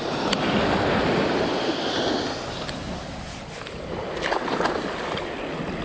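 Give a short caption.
Small surf waves breaking and washing up onto the sand.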